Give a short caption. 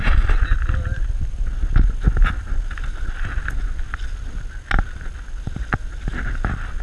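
Footsteps crunching and rustling through dry forest leaf litter, in three bursts, with scattered sharp clicks and knocks from the camera being handled.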